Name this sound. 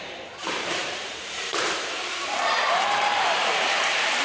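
sea lion splash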